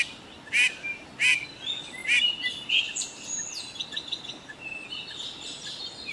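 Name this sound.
songbird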